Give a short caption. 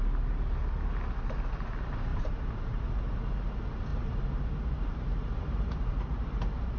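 Semi-truck diesel engine running, heard from inside the cab as the truck drives slowly.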